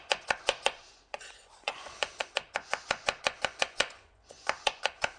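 Knife thinly slicing shallots on a wooden cutting board: quick runs of sharp taps as the blade meets the board, several a second, broken by two brief pauses.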